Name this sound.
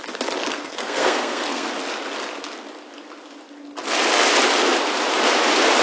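hiss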